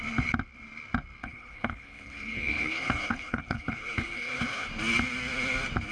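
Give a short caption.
Off-road motorcycle engine at speed, revving up and down as the throttle opens and closes.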